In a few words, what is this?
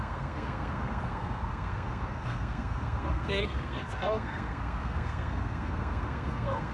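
vehicle engine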